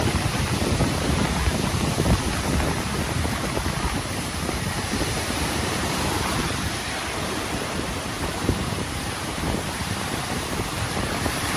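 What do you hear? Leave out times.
Rough surf breaking and washing up a sandy beach: a steady rush of water that swells now and then as waves come in.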